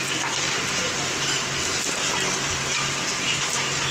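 A few faint scattered plastic clicks and ticks from handling a small electric blower as its dust bag and pipe are fitted, over a faint low steady hum; the blower is switched off.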